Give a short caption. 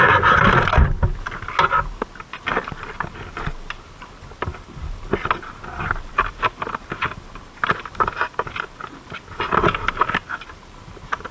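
Underwater sound picked up through a GoPro's waterproof housing inside a crab trap: scattered crackling clicks and ticks.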